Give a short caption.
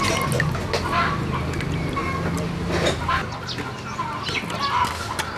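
Chickens clucking in short, repeated calls.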